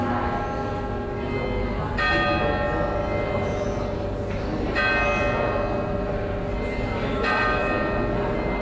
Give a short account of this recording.
End of the walk during a quiet evening in Aarau, the bells toll nine o'clock